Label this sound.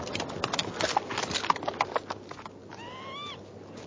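horse hooves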